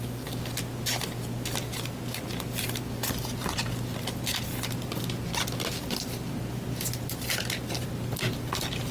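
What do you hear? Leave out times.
Football trading cards being handled and sorted by hand: faint, scattered clicks and light rustles of card stock sliding and tapping together.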